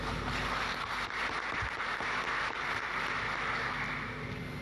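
Audience applauding, a dense patter of many hands clapping that swells about a second in and fades away over the last second or two.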